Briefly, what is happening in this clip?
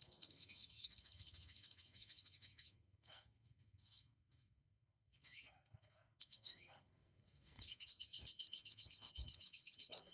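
Olive-backed sunbird (sogon ontong) singing.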